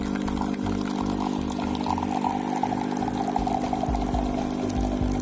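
Espresso machine pump humming steadily while espresso streams from the spouts into a cup.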